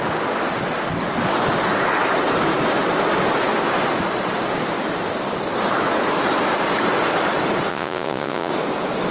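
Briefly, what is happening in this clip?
Surf breaking and washing up a pebble beach.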